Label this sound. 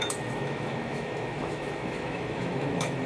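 chopsticks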